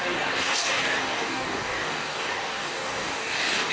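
Liebherr R926 crawler excavator's diesel engine running steadily under load as the hydraulic arm and tiltrotator bucket work the slope. Two brief hissing sounds stand out, about half a second in and again near the end.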